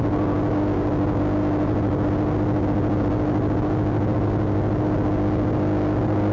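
Suzuki GSX-R1100 inline-four engine running at a steady cruise, its pitch holding level, heard from the rider's seat over steady wind and road noise.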